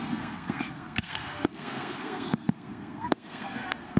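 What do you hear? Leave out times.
Aerial firework shells bursting.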